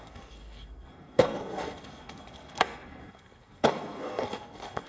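Skateboard landing hard on asphalt after a jump down a big stair set: four sharp slaps roughly a second apart, the loudest ones followed by the wheels rolling on the street. A few lighter clacks of the board come near the end.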